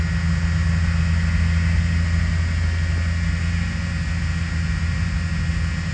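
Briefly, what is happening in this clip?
Camera drone flying overhead, its propellers giving a steady buzzing whine with a low hum and several high held tones.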